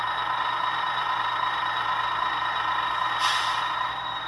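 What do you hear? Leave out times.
Sound-decoder diesel engine sound from a model ALCO RS-1 locomotive's small speaker: the prime mover running steadily with a rattly hum.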